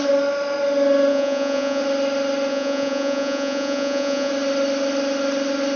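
150-ton hydraulic press running, a steady hum from its pump and motor as the ram drives a screw down into plywood.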